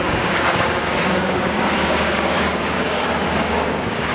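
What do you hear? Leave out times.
Wind rushing over the microphone over a steady low rumble.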